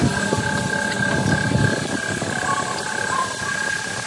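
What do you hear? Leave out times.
A steady high whine over a constant mechanical hum.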